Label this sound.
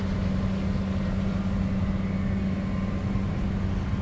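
motor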